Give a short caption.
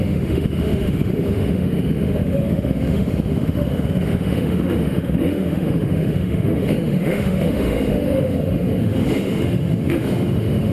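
Dirt bike engine running steadily at low speed, heard from the rider's helmet camera.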